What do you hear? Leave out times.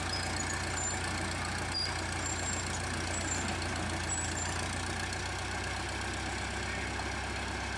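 Small vintage Caterpillar crawler dozer's engine running steadily at low revs.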